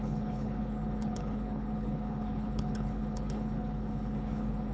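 Steady low electrical hum from the recording setup, with about six faint, short clicks in pairs from the computer's mouse or keyboard about a second in and again around three seconds in.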